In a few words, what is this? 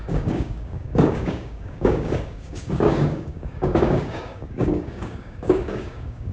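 footsteps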